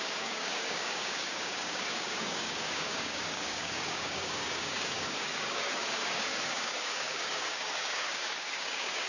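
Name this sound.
waterfall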